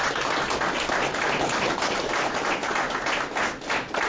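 A small audience applauding, with individual hand claps distinct in a dense, steady patter.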